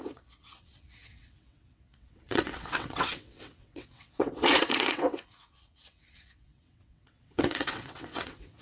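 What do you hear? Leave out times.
A deck of oracle cards being shuffled by hand.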